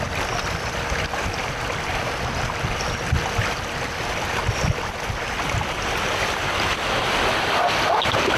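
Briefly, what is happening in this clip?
River water running past a kayak.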